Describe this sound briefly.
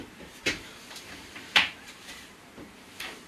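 Hands working the plastic push-pin clips of a van's factory side panel: irregular short clicks and knocks.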